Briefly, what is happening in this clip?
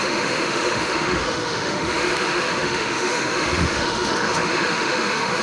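Handheld gas blowtorch burning with a steady hiss, its flame heating a calcium hypochlorite and magnesium powder mix.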